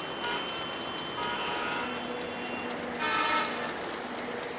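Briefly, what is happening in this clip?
Short vehicle horn toots over a steady hum of city traffic and rail noise.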